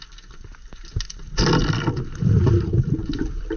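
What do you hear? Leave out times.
Underwater sound picked up by a diver's camera: muffled water movement and bubbling with scattered clicks and knocks.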